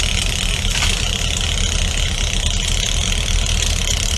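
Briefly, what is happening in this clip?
Diesel freight locomotive running steadily: a low engine rumble with a steady hiss above it.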